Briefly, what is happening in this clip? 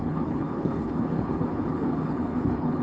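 Santiago Metro NS-16 rubber-tyred train running through a tunnel, heard from on board.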